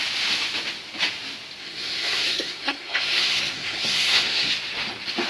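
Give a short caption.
Plastic packaging wrap crinkling and rustling as it is pulled and slid off a keyboard, with sharper crackles now and then.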